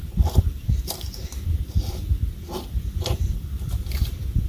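Irregular small clicks and scrapes of a hub nut being threaded by hand onto a BMW E30 front wheel spindle, spun on finger-tight, over a low rumble.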